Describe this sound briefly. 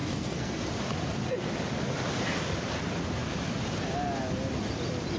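Ocean surf breaking and washing over rocks: a steady rush of white water.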